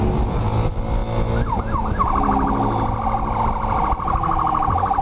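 Police motorcycle siren switched on about one and a half seconds in: a couple of quick rising and falling wails, then a rapid warbling yelp, over the motorcycle's engine running.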